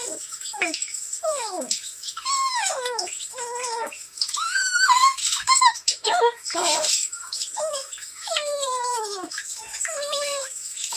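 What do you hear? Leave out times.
A small puppy whining and yelping over and over while being bathed, each cry sliding downward in pitch, about a dozen of them, over the hiss and splash of water running from a tap.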